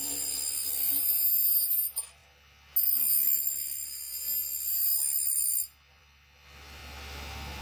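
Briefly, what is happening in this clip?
Steel hatchet head ground against the wheel of a DeWalt bench grinder.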